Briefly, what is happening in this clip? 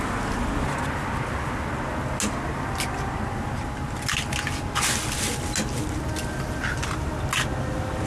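Eggs being cracked by hand, shells tapped sharply against the rims of metal egg bread molds.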